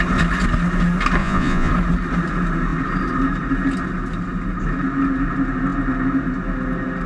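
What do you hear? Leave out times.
Lancia Delta Integrale rallycross car's engine heard from inside the cabin, pulling at fairly steady revs while racing, with scattered clicks and knocks over it.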